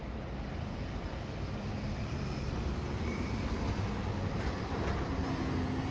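Steady low rumble of city street noise, with a faint brief whine or squeal now and then.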